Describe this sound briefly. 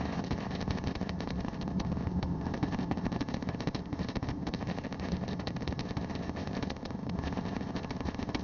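Engine of a vehicle following the skater, running steadily under rushing wind, its pitch drifting slowly up and down with speed.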